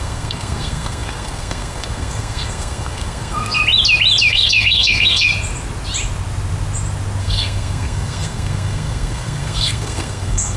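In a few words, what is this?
songbird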